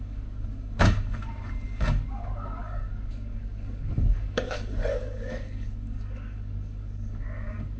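Kitchen cookware clatter: a frying pan and wooden spatula knocked against the hob and board as minced-meat filling is spooned onto a tortilla, with sharp knocks about a second and two seconds in and again just past the middle. A steady low hum runs underneath.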